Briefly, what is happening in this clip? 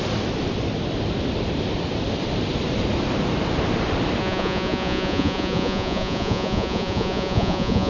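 Ocean surf breaking on a sandy beach: a continuous rushing wash of waves.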